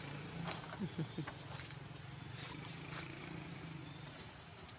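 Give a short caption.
A steady, high-pitched insect drone with a low motor hum beneath it.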